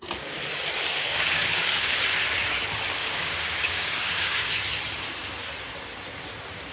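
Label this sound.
model train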